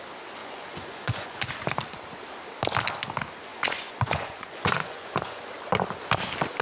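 Irregular sharp clacks and knocks of river stones being set against one another to build a fire ring. They start about a second in, over the steady rush of a stream.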